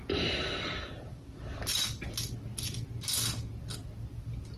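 Small plastic Lego pieces clicking and rattling as they are handled and picked out of a pile, with a short rustle about a third of a second in followed by several separate clicks.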